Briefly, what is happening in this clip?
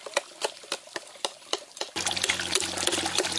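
Water running from a bamboo pipe while a blade scrapes and chips charred wood out of a burnt hollow log.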